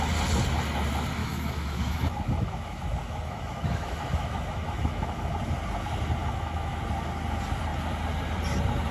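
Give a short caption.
Heavy diesel earthmoving machinery running steadily under load, with a continuous low engine rumble.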